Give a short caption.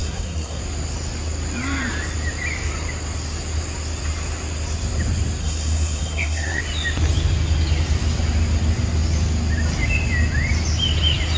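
Outdoor forest ambience.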